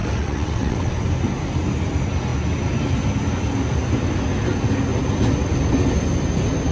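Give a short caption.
Hastings diesel-electric multiple unit 1001 (Class 201) moving off and passing at low speed: diesel engine and wheel rumble that grows louder.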